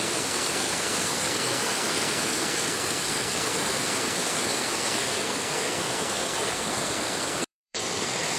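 Floodwater rushing in a swollen, muddy river: a steady, loud rush of turbulent water. The sound cuts out completely for a moment near the end, then returns unchanged.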